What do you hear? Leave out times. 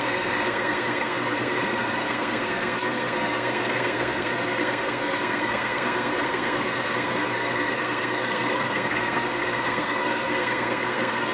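Wood lathe motor running steadily with an even multi-tone hum as a snakewood pen barrel spins on its mandrel under hand sanding.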